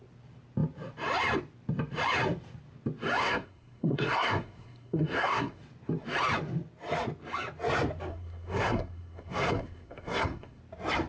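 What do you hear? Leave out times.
A triangular metal file rasping back and forth over a carved wooden walking stick, shaping and rounding the diamonds of a quilted pattern.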